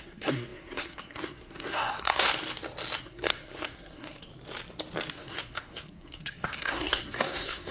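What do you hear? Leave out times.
Close-up crunching and chewing of pani puri: crisp, hollow fried puris filled with spicy water, eaten whole one after another.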